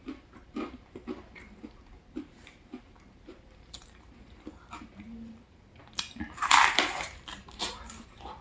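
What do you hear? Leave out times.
Chewing of crispy thin-crust deluxe pizza.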